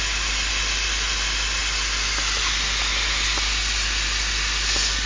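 Steady low hiss of room tone and recording noise, with a few faint light ticks and taps from hands pressing on a plastic glasses case.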